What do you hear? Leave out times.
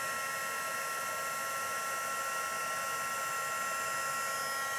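Craft heat tool (embossing heat gun) blowing steadily.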